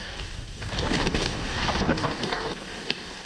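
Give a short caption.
Scott Ransom enduro mountain bike riding down a rough trail: a steady low rumble of tyres over the ground, with many sharp rattles and clicks from the bike jolting over rocks and roots.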